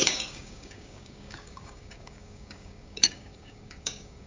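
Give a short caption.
Cutlery tapping and scraping on china plates as pie is cut, served and eaten.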